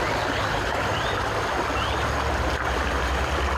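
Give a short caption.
Shallow stream running over a rocky bed: a steady rush of water.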